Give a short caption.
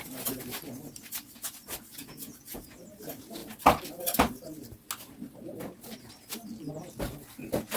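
Low cooing bird calls, dove-like, with scattered short clicks and knocks.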